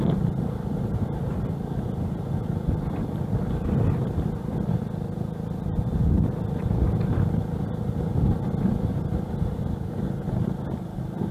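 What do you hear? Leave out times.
TVS XL 100 moped's small single-cylinder four-stroke engine running steadily while riding over a gravel road, with irregular knocks and jolts from the rough surface.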